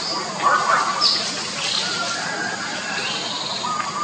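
Repeated short, high chirps and squeaky whistled calls from animals, a few each second, over a steady background hiss.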